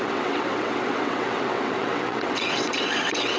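Steady low room hum with a faint hiss. About two and a half seconds in comes a brief crackling rustle lasting about a second and a half.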